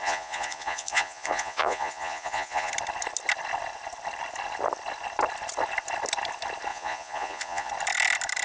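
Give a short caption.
Scattered light clicks and knocks at an irregular pace.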